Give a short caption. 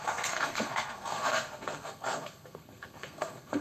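Scraping, rattling and small clicks of hands fitting a brushless motor and its mount into the rear of a 3D-printed plastic wing.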